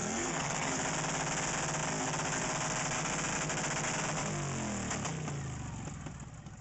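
Custom chopper motorcycle engine revved hard from idle and held at high revs for about four seconds, then let back down to idle, while its loudness is measured at the exhaust.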